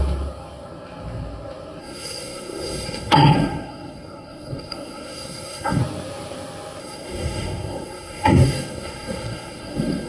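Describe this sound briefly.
A 1977 ZREMB passenger lift working: a string of mechanical clicks and clunks over a faint steady hum.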